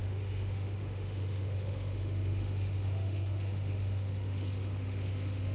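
Scooter engine running steadily, a constant low hum with light bird chirps above it.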